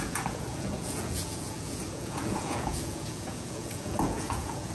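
Soft scattered clicks and taps from seasoning being shaken out of a plastic shaker while a hand works it into raw lamb chops in a stainless steel bowl, with one sharper click near the end.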